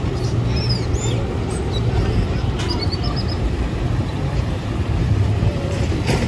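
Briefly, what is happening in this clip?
Street ambience dominated by a steady low rumble of vehicle engines.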